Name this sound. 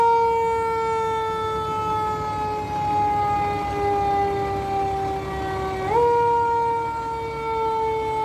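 siren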